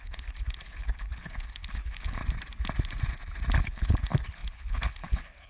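Wind buffeting a head-mounted GoPro in its waterproof housing as the wearer runs, a heavy rumble broken by the jolts of his footfalls on grass. The thuds are loudest about three and a half seconds in and die away just before the end.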